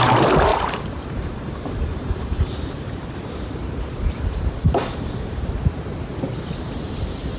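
About a second of water splashing around a kayak paddle, then quiet calm-river ambience with a few faint, short bird chirps and a single sharp knock about five seconds in.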